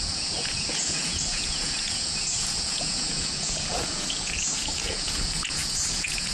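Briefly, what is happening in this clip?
Evening insect chorus.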